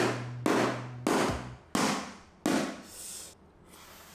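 A wooden stick striking a cooked lobster claw five times, about two-thirds of a second apart, cracking the shell open.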